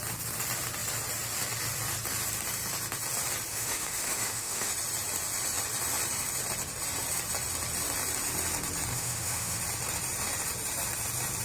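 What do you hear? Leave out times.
Gasless flux-core MIG welder (KOBE MIG-272 PRO) at about 65 amps, laying one long continuous bead on thin steel. The arc gives a steady, dense crackle.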